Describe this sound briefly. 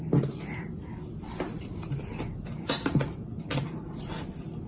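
Jigsaw puzzle pieces being handled and pressed into place on a table: scattered light clicks and taps.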